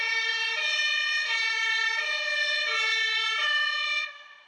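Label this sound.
fire engine siren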